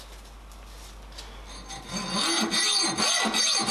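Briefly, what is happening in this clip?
Hand hacksaw cutting through a rusty iron axe head held in a bench vise, in quick, even back-and-forth strokes.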